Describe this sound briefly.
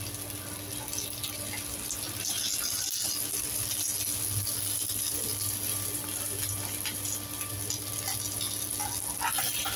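Hot oil sizzling and crackling faintly around beef shami kababs shallow-frying in a pan.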